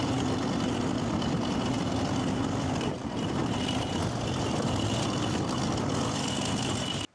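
Sidecar motorcycle's engine running steadily while riding over a gravel track, mixed with wind and road noise. The sound cuts off suddenly near the end.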